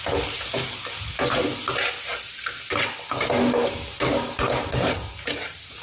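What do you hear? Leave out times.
Metal spatula scraping and knocking against the pan as chicken pieces with chili are stir-fried, over the sizzle of the food frying.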